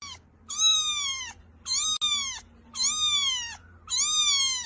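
A young kitten mewing over and over: high-pitched mews, each falling in pitch and lasting under a second, coming about one every second and a quarter.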